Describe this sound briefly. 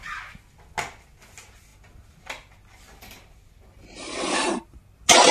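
A plastic DVD case being handled: a string of soft clicks and rustles.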